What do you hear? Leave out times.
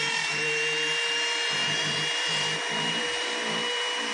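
Handheld trim router running at high speed with a steady whine, its bit cutting a groove into a wooden tabletop with a rough, noisy rasp.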